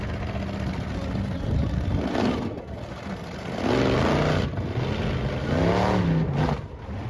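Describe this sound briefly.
Towasaurus Rex monster truck's engine running under load, revved hard several times.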